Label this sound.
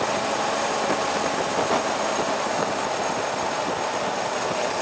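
motorcycle engine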